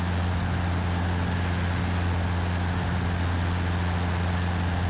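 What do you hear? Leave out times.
Cessna 150's four-cylinder Continental O-200 engine and propeller droning steadily in cruise flight. It is heard from a camera mounted outside the cabin, with wind rushing over it.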